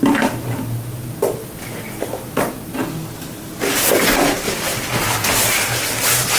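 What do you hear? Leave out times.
Hard plastic clicks and knocks as DJI Mini 3 Pro batteries and their charging hub are handled and set down on a table.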